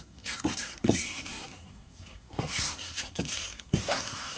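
Sneakers with gum rubber soles stepping and shuffling on a tiled floor: several soft, short footfalls at irregular intervals, with faint scuffing between them.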